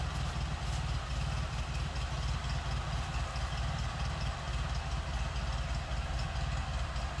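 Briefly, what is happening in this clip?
Engine of a Toro 616Z zero-turn mower running steadily.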